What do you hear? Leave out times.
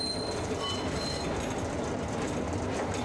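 Interior of a 1949 two-axle type N tram (Konstal, German KSW wartime design) running along the track, its car body rattling and its wheels clattering over the rails.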